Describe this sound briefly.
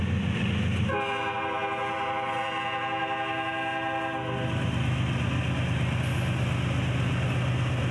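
Freight train passing with its diesel locomotives running loud and steady.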